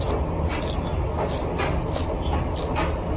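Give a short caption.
Sulcata tortoise eating fresh grass, its bites making sharp, irregular crunching snaps.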